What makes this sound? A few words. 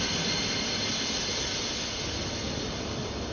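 traffic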